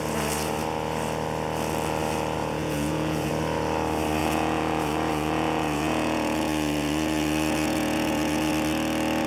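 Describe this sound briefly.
Gas string trimmer engine running at high revs while cutting grass, its pitch dipping and recovering several times as the throttle is worked.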